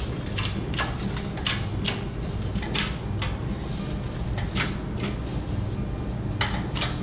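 Shop hydraulic press bending a steel plate in a bending jig: a string of sharp metallic clicks and ticks, often in pairs, over a steady low hum.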